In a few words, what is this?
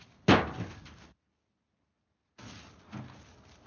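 firewood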